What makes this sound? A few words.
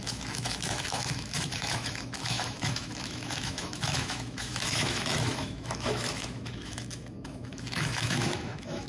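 plastic packaging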